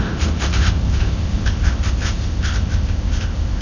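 Sharpie felt-tip marker scratching across paper in a quick run of short strokes as an equation is written out, over a steady low hum.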